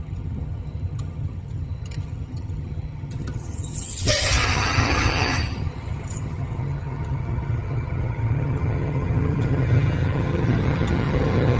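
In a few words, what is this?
compressed air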